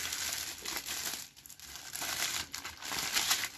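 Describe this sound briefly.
Clear plastic bags crinkling and rustling in the hands as a sealed manual is handled and a zip-lock bag is worked open, irregular, with a few sharper crackles.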